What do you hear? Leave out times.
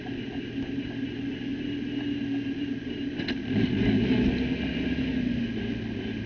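Onboard sound of a Mygale Formula 4 car's 1.6-litre Ford EcoBoost turbo four-cylinder running at low revs in first gear, crawling at low speed through the pit lane.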